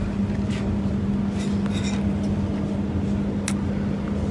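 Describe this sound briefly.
Shop room tone: a steady low hum with a few faint light clicks.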